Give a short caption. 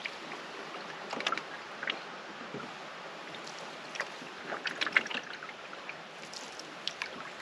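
Canoe paddling.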